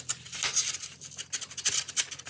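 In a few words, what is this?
knife cutting cardboard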